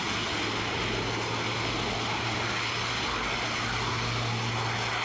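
Airbus A400M's four turboprop engines running, a steady propeller drone with a constant deep hum and no change in pitch.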